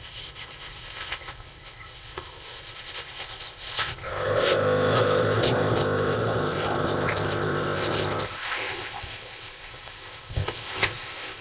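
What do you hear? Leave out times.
Metal clatter as the two halves of a hot sandwich maker are handled.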